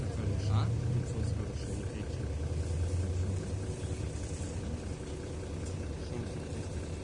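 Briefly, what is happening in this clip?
Mercedes-Benz O530 Citaro city bus heard from inside the passenger cabin.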